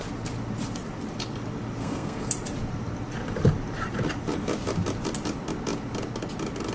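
Trading cards being handled by hand: light rustles and small taps, with a sharper click about three and a half seconds in and a run of quick little ticks after it, over a faint steady hum.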